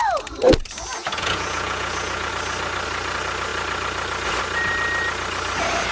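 A few quick sliding whistle-like pitches, then from about a second and a half in a tractor engine starts and runs steadily.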